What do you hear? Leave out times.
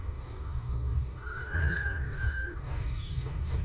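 Birds chirping faintly in quick runs over a steady low hum.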